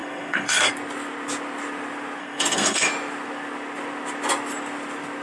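Steady hum of an induction cooktop heating a pan of milk, with a few short clatters of kitchen utensils about half a second in, around two and a half seconds in and near four and a half seconds in, as a metal spatula is fetched.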